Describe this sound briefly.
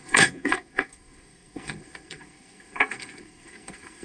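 A cabinet door in an Airstream travel trailer being shut.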